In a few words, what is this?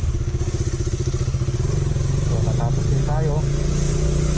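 motorcycle engine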